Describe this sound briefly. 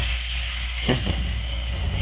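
Iyotetsu 3000 series electric train standing at a station, its equipment giving a steady low hum, with a click.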